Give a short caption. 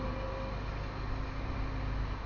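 Rollback tow truck's engine running steadily while the hydraulic bed and winch are worked, its hum shifting in pitch a few times.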